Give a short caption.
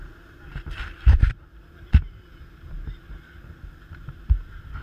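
Handling noise from an action camera being moved about and set down.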